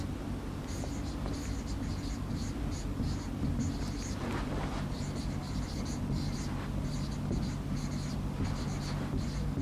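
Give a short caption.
A pen writing by hand on a board: faint, quick scratching strokes in short runs as letters are formed, over a low steady hum.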